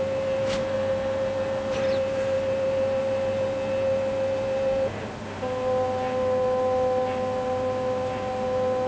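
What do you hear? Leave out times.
Two small stepper motors driven by A4988 stepper drivers, running continuously with a faint, steady whine.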